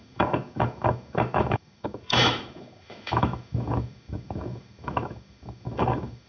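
Series 3 Land Rover gearbox gear train handled on the bench: the third/fourth synchro unit is slid along the main shaft to select third gear, giving a run of short metallic clicks and knocks with one sharp clack about two and a half seconds in. The gears then tick and clunk as the shafts are turned by hand.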